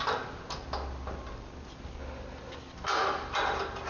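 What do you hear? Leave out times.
Ratchet wrench clicking in short bursts with metal clinks while a shock absorber's upper mounting nut is tightened on a steel chassis.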